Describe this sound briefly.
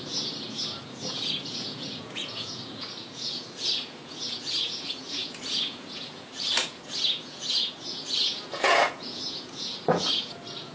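Steel hand tools clinking against the cast-iron body of a tractor hydraulic control valve being taken apart: a few sharp metallic clinks.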